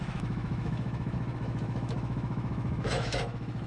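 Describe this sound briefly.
Woodland Mills HM130MAX band sawmill's engine running steadily.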